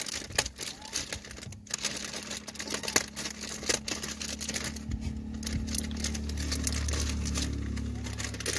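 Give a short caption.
Crinkling and crackling of a plastic food packet handled by macaques on a car bonnet, with scattered sharp knocks and a low steady hum underneath.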